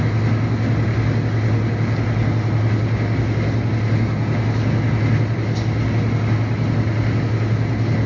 Sound effects > Objects / House appliances
My washer and dryer running at the same time and creating a composite rhythm. Recorded on my iPhone 15 Pro and edited in Logic Pro X.
electric, household